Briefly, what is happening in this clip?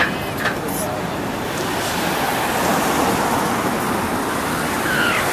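Road traffic: cars passing on a nearby road, their tyre and engine noise swelling and fading in several long waves.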